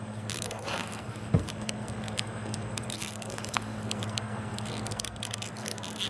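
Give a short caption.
Rusty tongue-and-groove pliers gripping and twisting the plastic end of an Eco Aqualizer tube: scattered clicks, creaks and scrapes of metal jaws working on plastic.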